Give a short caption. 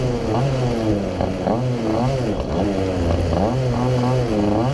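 Racing kart engine heard on board, at the driver's seat, its revs rising and falling over and over as the kart is driven around the track.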